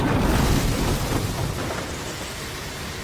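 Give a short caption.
Drive-through car wash spraying water over a car, heard from inside the cabin.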